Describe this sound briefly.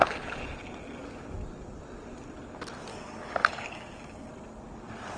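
Sharp clicks and knocks of fishing rods, reel and tackle being handled against a plastic kayak.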